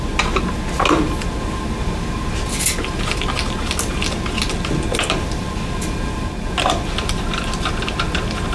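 Light, irregular clicks and taps of a small printhead's metal cover and housing being handled and fitted by hand, with one sharper click about a second in.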